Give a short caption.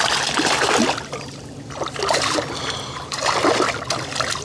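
Water splashing and trickling in irregular bursts at the side of a kayak as a small hooked zander is brought in.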